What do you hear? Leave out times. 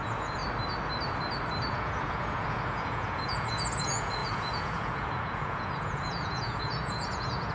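Small songbirds chirping and calling.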